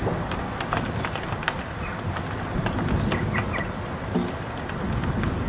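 Wind and rain heard from inside a house: a steady low rumble of gusting wind with scattered sharp taps of raindrops, and a few short high chirps about halfway through.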